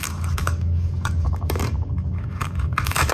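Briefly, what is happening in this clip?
Crisp crust of puffed pita breads crunching and crackling as hands tear them open, in irregular bursts of cracks.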